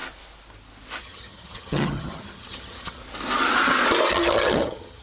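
A car's steel wheel and tyre being handled and moved on a concrete floor: a thump about one and a half seconds in, then a scraping rub for over a second.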